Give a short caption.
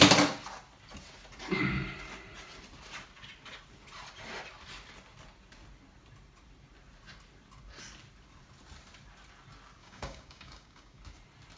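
Scattered small clicks and taps from pliers and the copper ground wire being handled and worked onto an electrical outlet's terminal, with long quiet stretches between them.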